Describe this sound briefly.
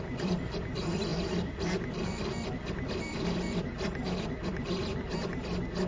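2008 Gravograph M20 three-axis engraving machine running a diamond-drag engraving job on an anodized aluminium plate: its motors whir in a steady stop-start pattern as the head traces out letters in short moves with brief pauses between them.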